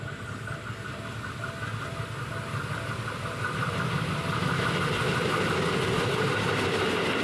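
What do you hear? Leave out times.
Tobu Railway 8000 series electric trains running, in three cuts. First a train passes a level crossing with the crossing bell ringing.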